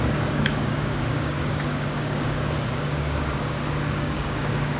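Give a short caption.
A steady low mechanical hum, like a fan or motor running, with soft handling sounds of chopped salad vegetables being mixed by hand in a plastic box.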